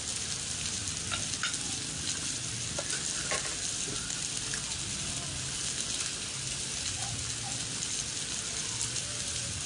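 Meat sizzling on a domed moo kata grill pan over a charcoal stove: a steady hiss broken by a few sharp clicks, the loudest about a second in.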